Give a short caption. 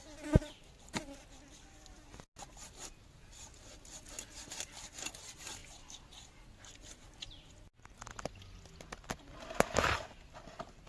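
Raw rohu fish being cut on a boti blade and the pieces handled on a plastic tray: scattered light clicks and knocks.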